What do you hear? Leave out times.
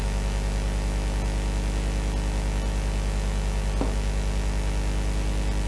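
Steady low electrical mains hum with a faint even hiss, unchanging throughout.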